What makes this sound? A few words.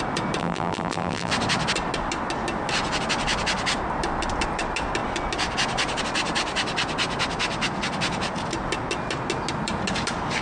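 grater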